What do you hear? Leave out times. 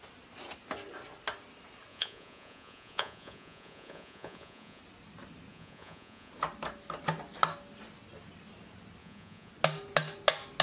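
Metal tools and parts clinking and knocking against the cast-iron block of a 1115 diesel engine during hand assembly: scattered single taps.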